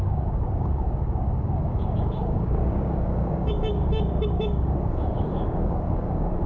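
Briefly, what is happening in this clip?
Steady wind and road rumble on a Honda Click scooter's on-board camera microphone.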